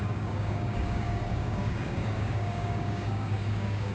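Heavy asphalt-repair machinery running: a steady low engine drone with a hiss over it.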